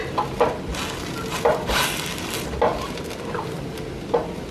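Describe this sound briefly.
A stainless steel turner scraping and tapping against the bottom and sides of an electric skillet in irregular strokes, loosening a frying pancake, with faint sizzling of the frying underneath.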